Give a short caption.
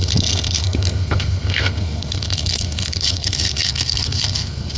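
Thin plastic parts bags crinkling as they are handled and torn open, with small plastic building bricks clicking and rattling against each other and a plastic plate.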